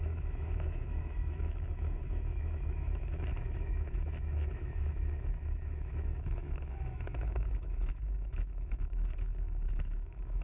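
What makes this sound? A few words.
mobility scooter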